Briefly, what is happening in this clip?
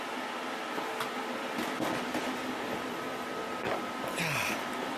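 MIG welding arc from a Hitbox Multimig 200 Syn in spray transfer at about 21 volts.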